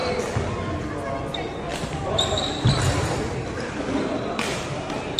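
Athletic shoes squeaking on a wooden court floor: two short, high squeals about two and five seconds in, the second the loudest, with a dull thump of a footfall about two and a half seconds in. Background voices run throughout.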